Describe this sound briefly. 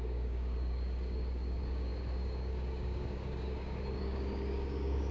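Semi truck's diesel engine running on the road, heard from inside the cab: a steady low drone with road noise.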